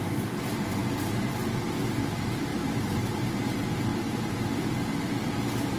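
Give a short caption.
A steady mechanical whir, like a fan running, holding at an even level throughout.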